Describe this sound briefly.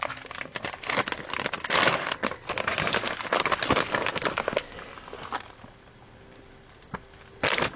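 Plastic bag of shredded cheese crinkling and crackling as it is handled and opened, in irregular bursts.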